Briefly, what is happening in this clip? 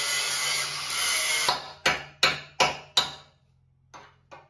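Hammer driving a cold chisel against a riveted steel truck-frame crossmember to knock it loose: a quick run of about six metal strikes.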